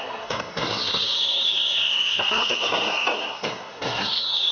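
Fireworks display: two long high whistles, each gliding slowly down in pitch, one starting about a second in and another near the end, over dense crackling and a few sharp bangs.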